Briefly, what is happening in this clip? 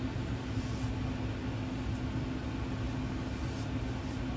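A steady mechanical hum with one constant low tone, unchanging throughout, with faint short scratches of a paintbrush stroking along baseboard trim now and then.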